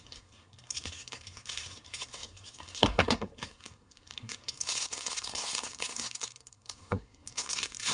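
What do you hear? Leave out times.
Plastic wrapper of a 1988 Topps baseball-card rack pack crinkling and tearing as it is opened by hand, in irregular spells with short pauses. There is an occasional knock against the table.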